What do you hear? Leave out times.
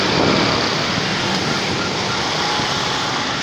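Steady, even hum of distant city traffic.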